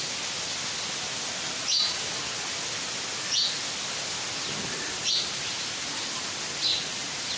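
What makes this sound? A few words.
bird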